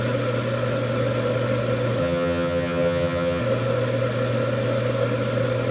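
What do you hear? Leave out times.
Steady machine hum made of several held tones over a faint hiss, unchanging throughout.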